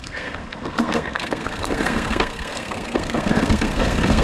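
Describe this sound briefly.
Mountain bike rolling down a dry dirt singletrack: tyre noise on the dirt with frequent small clicks and rattles from the bike over bumps and wind on the microphone, building as it picks up speed.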